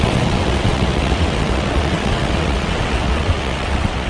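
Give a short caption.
Ocean surf breaking on a rocky shore and washing over boulders and stones, a steady rush of water with no pauses.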